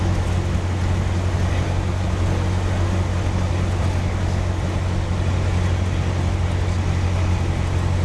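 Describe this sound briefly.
Cessna 172 Skyhawk's piston engine and propeller droning steadily in the cockpit through the landing.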